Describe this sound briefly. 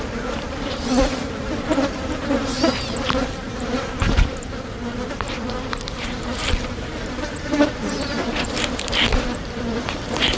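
Flies buzzing steadily close over a carcass, mixed with irregular sharp clicks and rasping tears as a turkey vulture pecks and pulls at the carcass.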